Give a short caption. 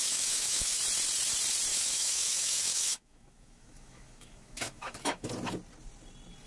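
Pressure cooker on a gas burner venting steam through its weight valve.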